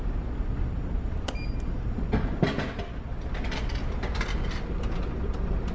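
A drinks vending machine dispensing a can of coffee: a click about a second in, then a clatter of knocks as the can drops down to the pickup tray, and a sharp clack near the end. The steady low hum of the ferry's engines runs underneath.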